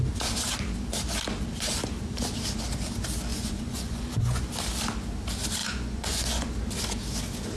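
Deck of MAC (metaphorical associative) cards being shuffled by hand: faint, irregular clicks and riffles of card against card, with soft low thumps at the start and about four seconds in.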